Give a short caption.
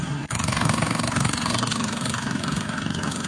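Small petrol engine of a Scorpion Mk.3 paintball mini tank running steadily as the tank drives across grass, growing fainter as it moves away.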